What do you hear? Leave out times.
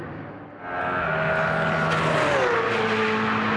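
BMW Z4 GT3 race car's V8 engine running hard past the trackside in three clips.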